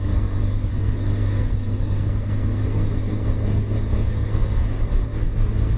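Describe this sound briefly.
Motorcycle engine running under way on the road, with wind noise on the microphone.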